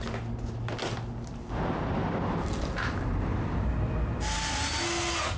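Cordless drill running for about a second near the end, driving a screw into the wooden roof-window frame. Before it come a few light clicks and knocks of parts being handled.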